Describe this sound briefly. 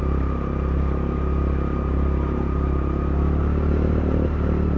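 Motorcycle engine running steadily as the bike is ridden slowly through floodwater.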